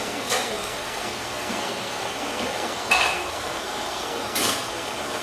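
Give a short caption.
Steady hiss with about six short, sharp clinks and knocks spread through it.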